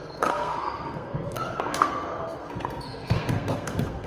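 Scattered sharp pops of pickleball paddles hitting balls and balls bouncing on a hardwood gym floor, echoing in a large hall, with voices in the background. The loudest pop is about half a second in.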